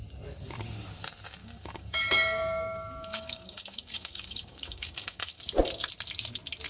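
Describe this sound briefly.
Batter-dipped pumpkin flowers sizzling and crackling in hot oil in an iron wok.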